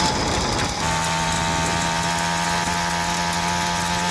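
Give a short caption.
Sparta moped's Sachs two-stroke engine revving up and held at full throttle while warm, the condition in which it crackles at high revs, a fault the owner put down to the piston and rings.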